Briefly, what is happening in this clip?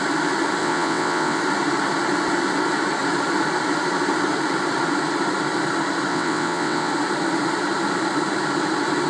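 A machine running with a steady, unbroken drone that holds an even level throughout.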